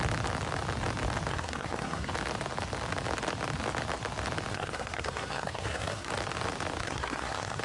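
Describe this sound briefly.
Rain falling steadily during a thunderstorm, a dense patter of drops hitting surfaces.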